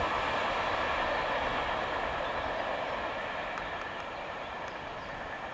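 Passenger train running away along the track, its wheel and rail noise fading steadily as it recedes.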